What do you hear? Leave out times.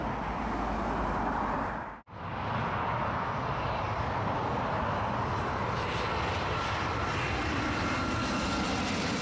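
Airbus A320-232 airliner on final approach passing low overhead, gear down, with the steady roar and high whine of its IAE V2500 jet engines.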